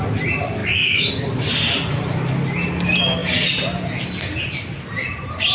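Many caged songbirds chirping at once, short high calls overlapping one another throughout.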